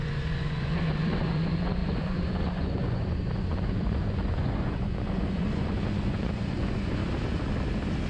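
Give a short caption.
Kawasaki Z900RS Cafe's inline-four engine running at steady road speed, heard from the rider's position with heavy wind noise on the microphone.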